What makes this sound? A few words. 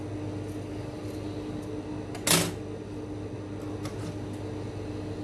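scissors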